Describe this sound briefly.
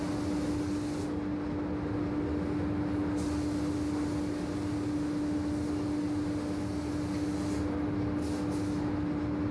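Gravity-feed paint spray gun hissing as it sprays.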